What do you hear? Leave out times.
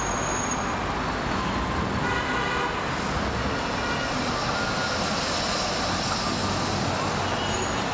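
Steady city traffic noise from cars and buses passing on a busy road.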